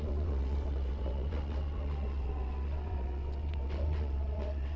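Hankyu 9000-series electric train heard from inside the car as it slows into the station: a steady low rumble with the traction motors' whine gliding slowly down in pitch under braking, and a few light clicks from the wheels.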